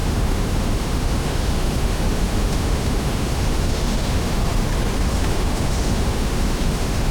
Lithuania, Azuolpamuse, mound
on the Azuolpamuse mound
12 September 2010